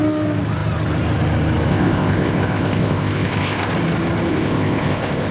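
CC 206 diesel-electric locomotive passing close by, its diesel engine running with a loud, steady low rumble.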